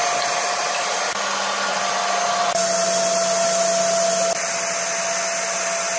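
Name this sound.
bandsaw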